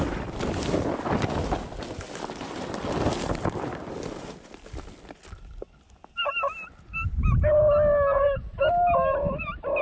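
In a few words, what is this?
beagle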